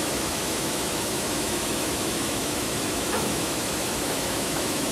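Shafted screw compactor running with a steady, loud, even noise as its spiral feeds a wooden bat into the compaction zone, with a faint crack about three seconds in.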